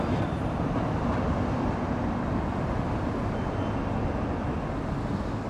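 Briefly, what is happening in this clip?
Hiroden 1900-series streetcar running on street-level track among road traffic, passing close by with a steady rumble of wheels and motors.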